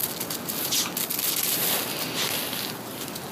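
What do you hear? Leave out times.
Norwegian elkhound biting into and eating snow.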